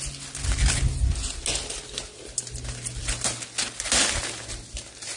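Wild tea bush leaves rustling and snapping as young leaves are plucked by hand: a string of short, irregular crackles.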